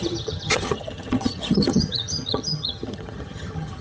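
Knives cutting boiled yams, giving about five sharp knocks over the first three seconds. A bird chirps a quick run of high notes about two seconds in.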